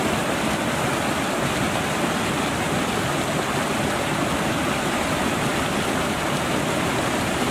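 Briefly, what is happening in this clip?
Water pouring over a small rocky spillway into a foaming pool: a steady, even rush of falling water.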